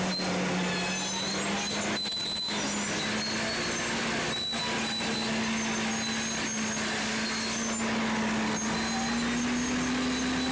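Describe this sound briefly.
Fiat-Allis AD20B crawler's Iveco diesel engine pulling steadily under heavy load while ripping deep into tough, rocky ground, its note slowly rising over the stretch. Short high metallic squeaks and occasional clanks from the crawler's running gear ride over it.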